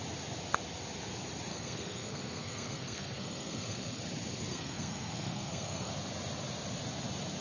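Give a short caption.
Waterfall rushing: a steady noise of falling water that grows gradually louder, with two short clicks along the way.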